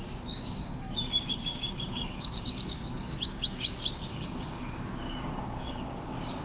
Soundscapes > Nature
Early morning birds singing peacefully before the sun comes up! Sound was recorded on a iPhone14 pro max with a TX wireless mic.